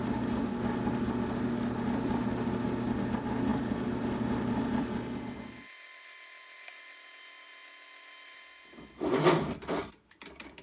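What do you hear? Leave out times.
Drill press motor running steadily as a small bit bores pilot holes into a wooden cabinet door.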